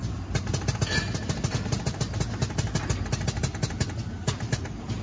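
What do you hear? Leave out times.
18-colour plastisol (soft PVC) dispensing machine running, with rapid irregular clicking as its nozzle heads dispense and move.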